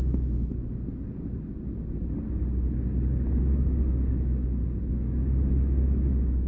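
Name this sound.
wind noise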